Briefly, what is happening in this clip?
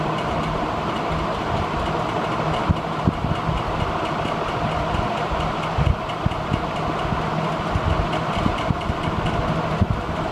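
Steady mechanical background noise, with a hum and scattered low thumps throughout.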